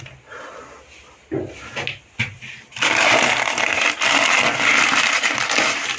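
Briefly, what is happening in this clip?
Thin plastic bags of dried herbs crinkling and rustling as a hand rummages through them in the box's compartments.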